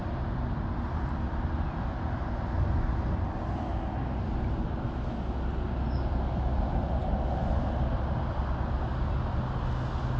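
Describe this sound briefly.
Steady low rumble of vehicle traffic outdoors.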